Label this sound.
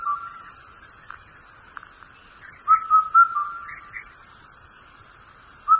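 whistling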